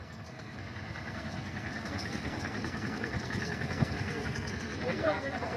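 Old farm tractor's engine chugging as it drives along, growing louder over the first couple of seconds. A voice speaks near the end.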